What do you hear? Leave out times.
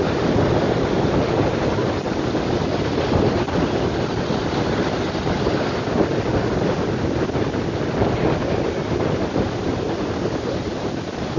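Black Sea surf breaking and washing up a sandy beach.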